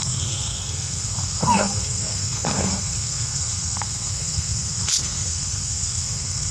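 Two short macaque calls about one and a half and two and a half seconds in, each bending up and down in pitch, over a steady high drone of insects. About five seconds in comes a single sharp high click, the loudest sound.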